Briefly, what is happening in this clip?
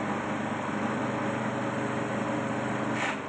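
Small petrol engine running a forage chopper at a steady speed. In three spells, leafy branches fed into the blades give a rapid run of chopping knocks.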